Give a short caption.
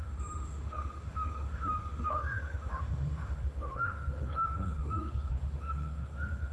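A distant pack of hunting hounds baying while running game.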